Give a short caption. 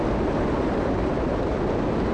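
Steady rushing of a fast-flowing river running over rocks, with no distinct splashes or reel clicks standing out.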